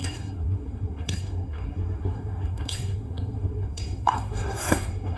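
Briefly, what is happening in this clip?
Close-miked eating: chewing and biting with crisp crunches and wet mouth clicks.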